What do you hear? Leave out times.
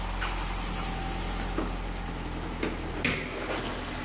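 2014 Nissan Rogue's 2.5-litre four-cylinder engine idling steadily at a raised cold-start idle.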